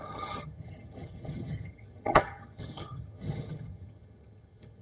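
A man's faint breathing close to the microphone, in soft separate breaths, with one short louder sound about two seconds in; it stops a little past three and a half seconds in.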